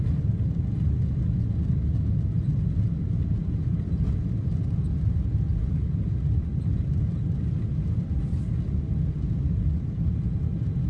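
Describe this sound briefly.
Airliner jet engines and runway rumble heard from inside the passenger cabin during the takeoff run: a loud, steady, low roar.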